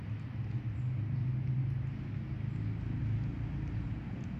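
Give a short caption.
Steady low rumble of an engine running nearby.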